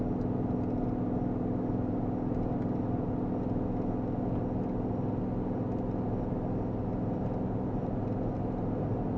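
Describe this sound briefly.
A vehicle's engine and tyre-on-road noise heard from inside the cabin while it accelerates up a highway on-ramp and climbs.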